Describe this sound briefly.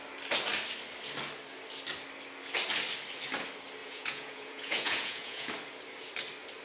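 Hot Wheels Altitude Crash track set's battery-powered booster running with a steady motor whir.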